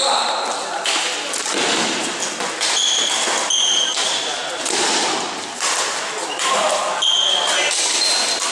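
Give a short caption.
Badminton play in a large echoing hall.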